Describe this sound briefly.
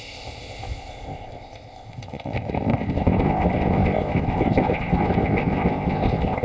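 Scuba diver breathing through a regulator underwater, about three slow breaths.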